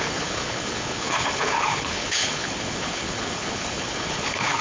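A carded diecast car's plastic blister pack and cardboard backing being handled: a few faint crinkles and rustles, with one sharp click about two seconds in.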